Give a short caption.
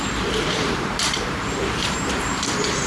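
Handling noise from coaxial cable and antenna hardware being laid out on cobblestones.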